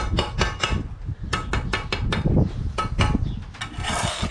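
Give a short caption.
Steel brick trowel working mortar on a brick course: runs of quick taps of the blade on mortar and brick, with short scraping strokes between them.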